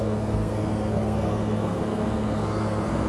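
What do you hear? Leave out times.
Steady low mechanical hum of vehicle engines running, with a constant low pitch and its overtones.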